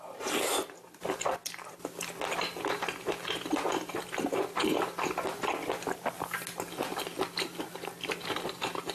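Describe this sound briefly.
Close-miked eating of spicy tteokbokki: wet chewing and smacking.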